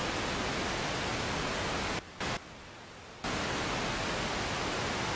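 Analog television static: an even white-noise hiss that cuts out suddenly about two seconds in, blips back for a moment, returns about a second later, and stops just before the end.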